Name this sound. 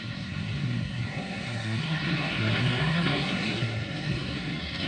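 diesel railcar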